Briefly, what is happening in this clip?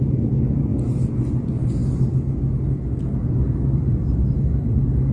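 A steady low hum and rumble, with a few faint clicks.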